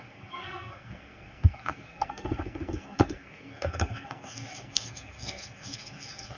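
Computer keyboard typing, faint: a few scattered keystrokes at first, then a fast run of key clicks that stops shortly before the end.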